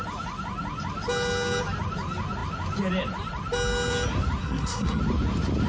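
Car alarm sounding: a fast warbling whoop repeating several times a second, broken every two and a half seconds or so by a half-second horn-like tone. A low rumble swells near the end.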